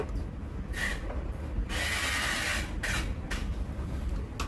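Handling noise from hands working an audio mixer: a few light clicks and a rustling rub of just under a second about two seconds in, over a low steady hum.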